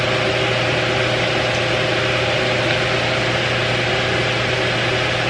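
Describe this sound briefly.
Steady hum of a running appliance: a constant low drone with a fainter higher tone over an even hiss, never changing.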